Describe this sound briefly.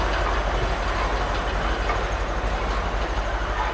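Class 20 diesel shunting locomotive propelling a rake of loaded PCA cement wagons slowly.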